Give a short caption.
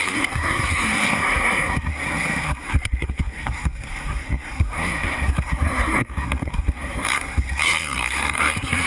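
Kawasaki KX250F four-stroke single-cylinder motocross engine revving hard under throttle, rising and falling as the bike rides the dirt track, heard from a helmet-mounted camera with heavy wind buffeting on the microphone.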